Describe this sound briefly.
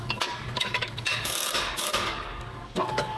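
Steel parts of a drill bit clinking and knocking as they are handled in a workshop fixture, with a short hissing stretch of a rotary tool working a weld.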